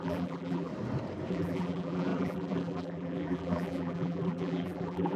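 Inside the cab of a Volvo truck cruising at speed: a steady diesel engine drone with road and tyre rumble.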